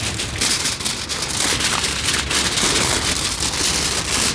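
Wide heavy-duty aluminium foil crinkling and rustling as a large sheet is handled and pulled up around a frame, a dense run of crackles that builds about half a second in.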